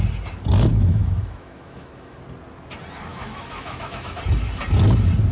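A 5.7-litre V8 pickup engine, exhaust running with no muffler and only a resonator, cranked in two loud bursts about four seconds apart without settling into a run: a failed start, which the crew then puts down to low fuel.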